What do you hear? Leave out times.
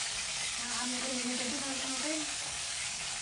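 Pieces of goatfish deep-frying in hot oil in an aluminium kadai, a loud, steady sizzle.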